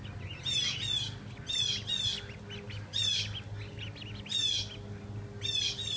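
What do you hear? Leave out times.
A bird calling over and over.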